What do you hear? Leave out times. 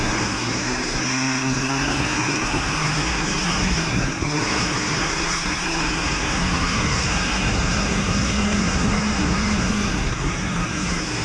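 A cadet racing kart's small engine is heard close up from on board, running at speed through a lap. Its pitch climbs slowly along the straights and falls off quickly into each corner, several times over.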